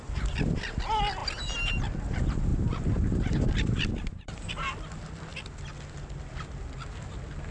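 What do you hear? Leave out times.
A flock of gulls calling, many short overlapping cries.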